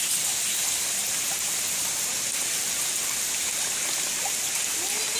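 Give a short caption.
Steady hiss of light drizzle, with faint scattered drips.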